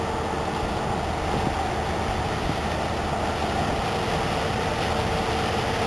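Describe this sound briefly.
Claas Lexion 630 combine harvester running under load while harvesting sunflowers: a steady engine and threshing drone with a constant whine over it, growing gradually louder as the machine comes closer.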